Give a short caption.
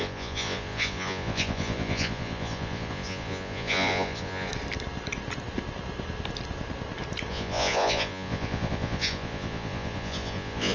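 Close-miked biting, crunching and chewing of Oh!Gamja crispy potato snack sticks, with scattered sharp crunches.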